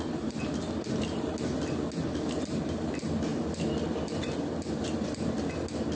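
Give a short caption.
Metal planer running under power, its tool cutting a steel flame-cut plate: a steady machine drone with many small, irregular metallic clicks as the chips break off and fall.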